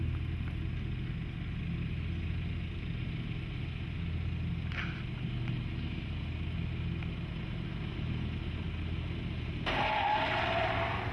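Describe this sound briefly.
Jeep Cherokee's 2.2-litre diesel running at low speed with a steady low hum.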